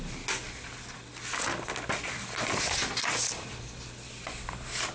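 Paper pages of a bound workbook being flipped and rustled by hand, a series of short crisp page turns with the busiest run in the middle.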